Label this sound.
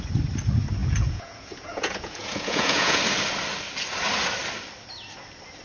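wheelbarrow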